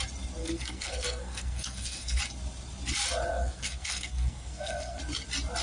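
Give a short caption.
Water boiling in a stainless steel pot with dough balls in it: faint, irregular small pops and ticks.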